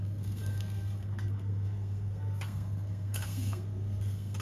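Food sizzling on a hot teppanyaki griddle, with short louder surges of sizzle about two and a half seconds in, just after three seconds and near the end, over a steady low hum and a few light metal clicks.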